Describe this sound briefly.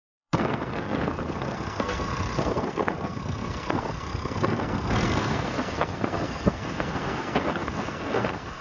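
Cummins 4BTA-3.9 four-cylinder diesel engine of a 1988 Versatile 276 bi-directional tractor running while the front loader bucket is raised, with wind on the microphone.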